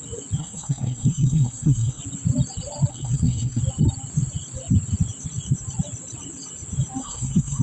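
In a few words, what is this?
insects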